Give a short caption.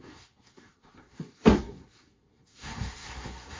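Hands pressing and rubbing balls of bread dough on a floured wooden board, a steady rubbing hiss with a few sharp knocks of hands and dough on the wood.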